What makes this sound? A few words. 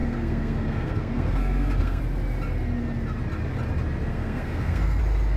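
bus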